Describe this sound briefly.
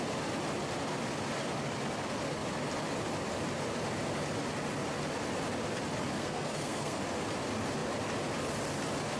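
Poultry slaughter line machinery running.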